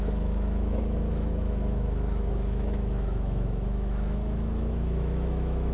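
2018 Polaris RZR XP Turbo's turbocharged twin-cylinder engine running at a steady, even speed as the side-by-side drives over snow.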